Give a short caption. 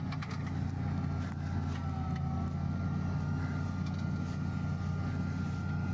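Steyr 9145 tractor's diesel engine running steadily under load while pulling a plough through the soil.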